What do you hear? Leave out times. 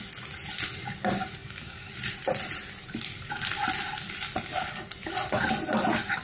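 Wooden spatula stirring and scraping frying onions and ground spices around a ceramic-coated pan, over a light sizzle. Scattered clicks of the spatula on the pan.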